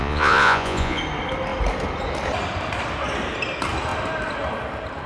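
Badminton doubles rally in a large sports hall: players' footfalls thudding on the court floor and sharp racket hits on the shuttlecock, with voices and play from other courts echoing around the hall.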